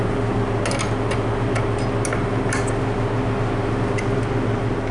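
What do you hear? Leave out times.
Steady machine hum with scattered light metallic clicks and clinks as chrome motorcycle parts, the horn cover and its bracket, are handled and fitted.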